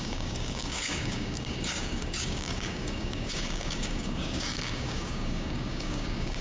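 Fingers picking at a paper sticker sheet and peeling a sticker off its backing: a series of short, irregular paper crackles and scratches.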